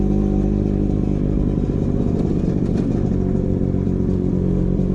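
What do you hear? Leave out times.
Vespa PX 150's single-cylinder two-stroke engine running through a DRC Victory racing exhaust while riding.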